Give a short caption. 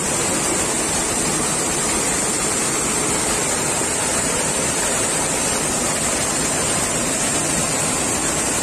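Small waterfall, about six feet high, pouring onto rocks: a steady, unbroken rush of falling and splashing water.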